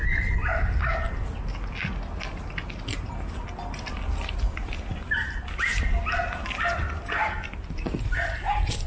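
Dogs barking and yipping in short calls: a few in the first second, then a busier run from about the middle to near the end.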